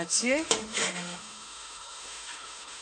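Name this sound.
pot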